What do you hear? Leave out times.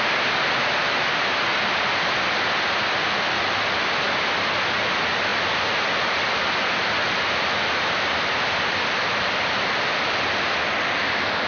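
Heavy downpour of rain, a steady loud wash of falling water with runoff pouring off a roof edge.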